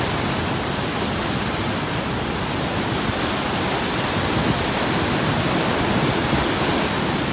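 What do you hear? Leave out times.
Ocean waves breaking over rocks: a steady rush of white water that swells and eases gently.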